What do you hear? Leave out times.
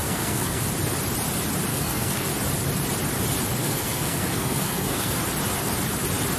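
Whitewater rapids of a mountain stream: a steady rush of water churning over boulders.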